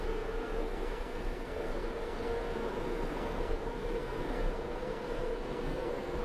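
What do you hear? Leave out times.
Metro train running through a tunnel, heard inside the passenger car.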